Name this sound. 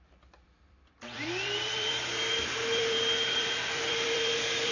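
vacuum cleaner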